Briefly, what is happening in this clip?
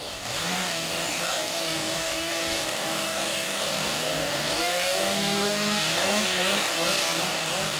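Chainsaw cutting a roof ventilation opening over a burning house, over a steady hiss.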